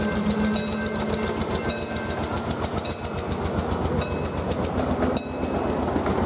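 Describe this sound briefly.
Miniature railroad train running on its track with rhythmic clicking from the wheels.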